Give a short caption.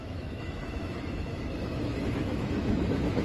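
Double-stack container well cars of a freight train rolling past at speed.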